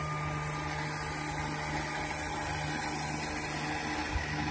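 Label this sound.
outboard motor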